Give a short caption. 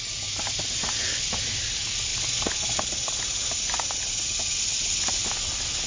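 A steady high hiss of insects buzzing in the summer trees, over a low rumble, with scattered light clicks.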